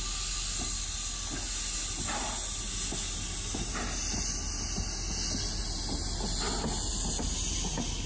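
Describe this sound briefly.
Px48 narrow-gauge steam locomotive hissing steam, with sharp exhaust chuffs.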